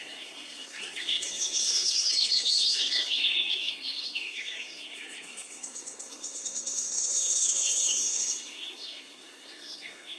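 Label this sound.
birds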